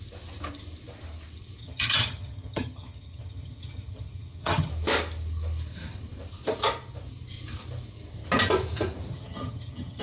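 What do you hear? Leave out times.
Stainless-steel pot and metal pot-lifting tongs clanking as the pot of cooked rice is gripped, lifted and set down on the counter.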